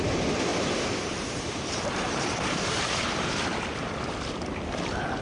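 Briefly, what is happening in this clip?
Ocean surf washing onto the shore.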